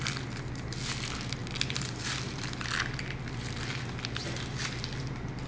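Plastic piping bag full of ganache crinkling and crackling in the hands as it is twisted shut and squeezed down, with a steady low hum underneath.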